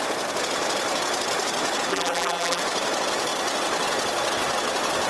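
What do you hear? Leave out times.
British Rail Class 50 diesel locomotive 50037 idling steadily, its English Electric 16-cylinder engine running at an even, unchanging note.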